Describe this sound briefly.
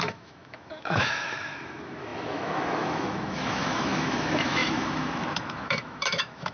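A passing vehicle.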